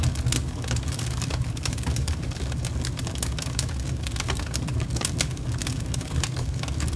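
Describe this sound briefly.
Wood fire burning in a fireplace, crackling faintly with frequent small sharp pops at irregular intervals over a low steady rumble.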